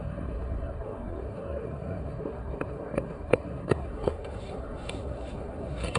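Propeller and motor of an RC de Havilland Beaver model winding down to a stop in the grass after landing, a brief falling tone, then a low steady rumble from wind on the microphone. Scattered sharp clicks and knocks follow, with a cluster near the end.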